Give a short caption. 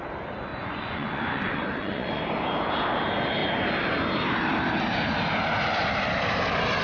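Boeing C-32 (military Boeing 757-200) on landing approach with gear down.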